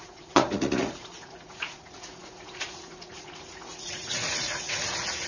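Beef curry sizzling and bubbling in a frying pan as it braises with yogurt and fried onions just added, the hiss growing louder near the end. A sharp knock about half a second in, and a few faint clicks.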